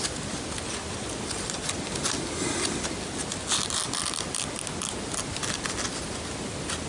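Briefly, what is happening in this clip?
A sheet of origami paper being folded and creased by hand: faint, irregular crinkles and crackles of paper, coming in clusters.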